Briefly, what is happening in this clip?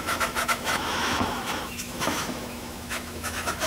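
Felt-tip marker scratching faintly across a cardboard template in quick, short strokes as an outline is traced.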